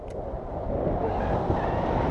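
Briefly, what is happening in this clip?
Wind rushing and buffeting over an action camera's microphone as a tandem paraglider flies through the air: a loud, steady deep rush.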